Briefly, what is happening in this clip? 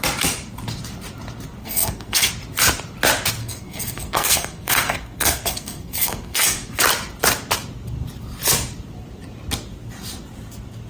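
A deck of large glossy tarot cards being shuffled by hand.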